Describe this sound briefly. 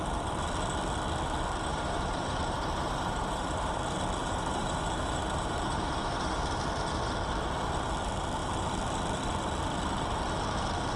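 Paramotor trike's engine and propeller running steadily at cruise power in flight, with no change in pitch.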